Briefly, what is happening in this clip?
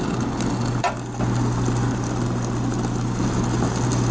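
Light clicks and taps as a miniature white saucepan is handled and set down on a toy-sized stove, a few scattered knocks, over a faint steady hum.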